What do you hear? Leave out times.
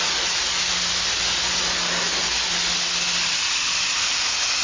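Paxcess P1.1 electric pressure washer spraying a steady hissing jet of water against a metal container. A low hum from its pump drops in and out under the spray.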